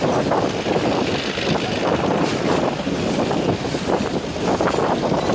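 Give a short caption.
Train running on metre-gauge track: a steady rumble of rolling wagons with the clickety-clack of wheels over rail joints.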